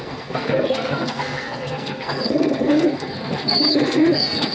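Domestic pigeons cooing: low, warbling coos in several short bouts.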